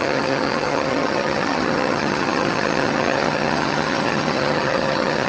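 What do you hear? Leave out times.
Upright carpet washer running.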